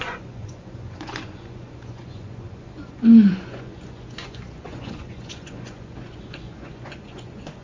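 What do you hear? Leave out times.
Close-up mouth sounds of a person chewing a bite of fresh rice-paper spring roll: soft wet smacks and small clicks.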